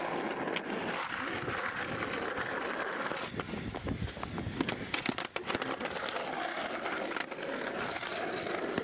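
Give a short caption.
Skateboard wheels rolling over rough asphalt, a loud, steady rolling noise.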